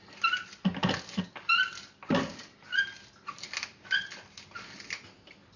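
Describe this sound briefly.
Tall wooden salt mill twisted by hand over a food processor bowl, grinding salt in a run of about eight quick crunching turns, each with a small squeak.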